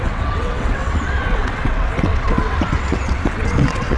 Eversten Holz, Oldenburg - Brunnenlauf, kids marathon
starting...
(Sony PCM D50, Primo EM172)